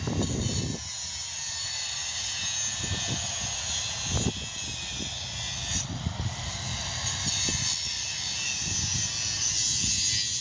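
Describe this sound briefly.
A power tool cutting.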